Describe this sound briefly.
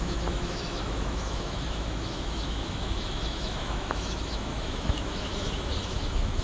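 Outdoor nature ambience.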